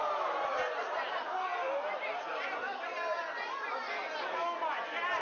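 Crowd of spectators talking and calling out over one another, many voices overlapping, with one long falling shout at the start.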